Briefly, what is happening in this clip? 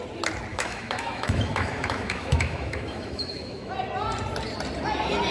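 Girls' basketball game in a gym: the ball bouncing on the hardwood as it is dribbled, sharp sneaker squeaks, and players and spectators calling out, all echoing in the hall.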